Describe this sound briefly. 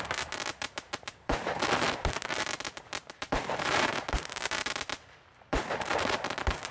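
Xplode 'Rap' category F2 firework battery firing.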